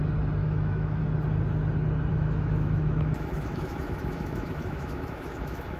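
Electrolux electric oven running with a steady low hum. About three seconds in, the hum gives way to a fainter hiss with light crackling: the cheese gratin bubbling and sizzling as it bakes.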